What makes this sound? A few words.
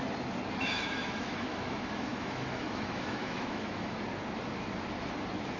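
background noise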